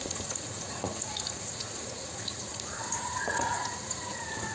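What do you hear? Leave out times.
Tomato and pepper sauce for karnıyarık simmering in a frying pan, bubbling with many small scattered pops and crackles.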